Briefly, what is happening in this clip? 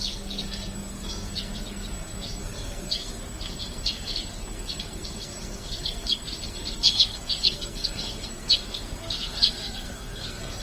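Eurasian tree sparrows chirping.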